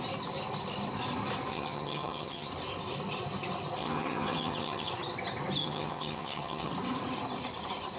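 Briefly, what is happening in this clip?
Outdoor ambience with a steady high-pitched insect trill and scattered short bird chirps.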